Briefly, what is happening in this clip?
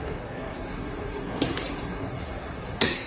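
Socket ratchet wrench clicking in short quick runs as the tire carrier's bolts are tightened, with metal clinks between the runs.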